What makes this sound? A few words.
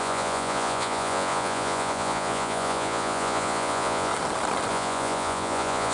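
rain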